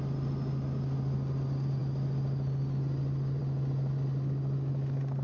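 Helicopter heard from on board: a steady low hum over an even rushing noise of rotor and engine.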